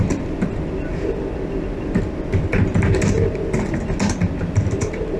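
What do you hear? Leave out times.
Typing on a computer keyboard.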